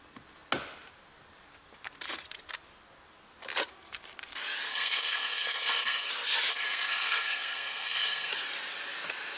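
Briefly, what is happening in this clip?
Scattered plastic clicks and knocks as the cabin air filter housing behind the glovebox is handled.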